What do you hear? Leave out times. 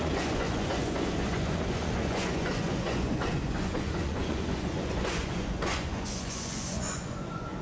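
New York City subway R62A train running over an elevated steel structure, its wheels clattering over rail joints in a loud, steady rumble.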